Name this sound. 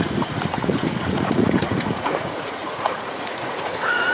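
horse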